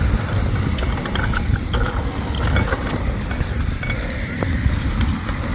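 Bicycles rolling along a concrete path: a steady low rumble of tyres and movement, with scattered light clicks and rattles from the bikes.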